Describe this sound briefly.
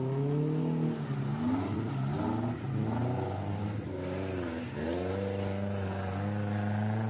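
Suzuki Jimny off-road engine revving hard, rising and falling in pitch again and again as it works the vehicle through deep mud.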